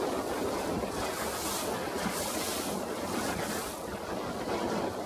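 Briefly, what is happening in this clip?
Strong wind of about 25 knots buffeting the microphone over rough, choppy water. Waves splash and rush in irregular hissing surges.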